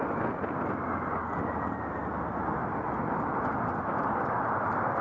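Motorcycle at motorway speed heard from a helmet-mounted camera: a steady rush of wind on the microphone over engine and road noise, growing a little louder about three and a half seconds in.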